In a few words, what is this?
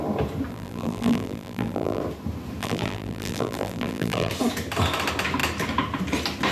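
door sweep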